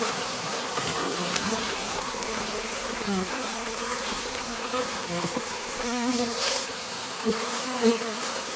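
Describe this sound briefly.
A swarm of honey bees buzzing steadily as they crawl and fly into the entrance of a new hive box.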